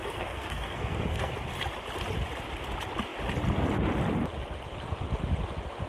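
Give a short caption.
Shallow river rushing steadily over rocks, with occasional splashes from hands rinsing a raw chicken in the water. Wind buffets the microphone.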